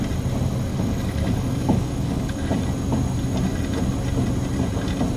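Steady low mechanical rumble with many light, irregular clicks and ticks over it.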